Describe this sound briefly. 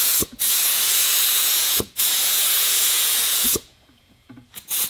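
HVLP gravity-feed spray gun spraying thinned primer.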